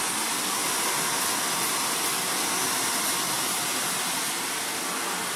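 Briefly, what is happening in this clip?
Hand-held hair dryer running steadily, blow-drying hair straight.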